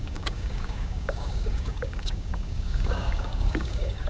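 A fishing boat sitting on a lake: a steady low rumble with scattered small clicks and knocks, and a fast, even ticking that starts about three seconds in.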